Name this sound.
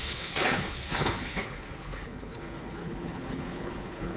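overwrapping machine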